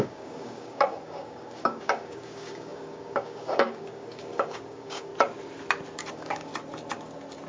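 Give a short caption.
Scattered metallic clinks and knocks of hand tools and loose bolts against a Honda R18 engine's aluminium cylinder head as a water-passage housing is unbolted and pulled off, over a steady low hum.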